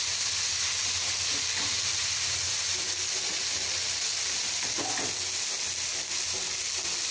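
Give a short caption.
String beans (goru chikkudu) frying in oil in a pan, sizzling steadily while a wooden spatula stirs them, with a few scrapes and knocks of the spatula against the pan.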